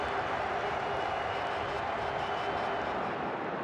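Steady noise of a large stadium crowd: many voices blended together without a break.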